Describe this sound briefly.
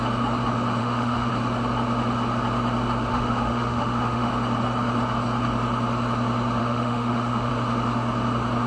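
Steady machine hum with a low drone and a higher whine, unchanging throughout.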